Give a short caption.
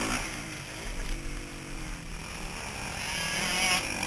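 Motocross bike engine heard from on board, its pitch rising and falling as the throttle opens and closes around the track, over a steady wash of wind and running noise.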